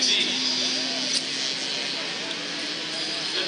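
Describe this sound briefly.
Racing mopeds' small two-stroke engines running hard as they lap the grass track, their pitch rising and falling as riders accelerate and ease off.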